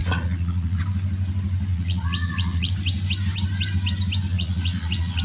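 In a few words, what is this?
bird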